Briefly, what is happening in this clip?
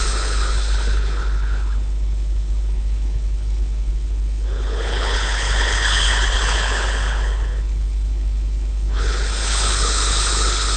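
Slow, regular breathing like a person asleep.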